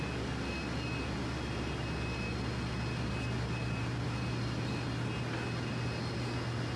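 Steady low hum under a hiss of room noise, with a faint high tone that flickers on and off.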